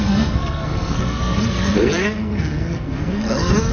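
Small two-stroke 65cc youth motocross bikes revving hard as they race past, several engines overlapping. Their pitch keeps rising and falling, with sharp climbs about two seconds in and again near the end as riders open the throttle.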